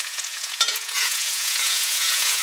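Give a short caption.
Shredded vegetables frying in hot oil in a metal wok, stirred with a metal spatula.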